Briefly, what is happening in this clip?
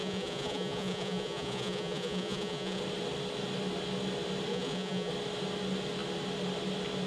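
Wooden mallet tapping bowtie (butterfly key) inlays into their glued mortises in a walnut slab.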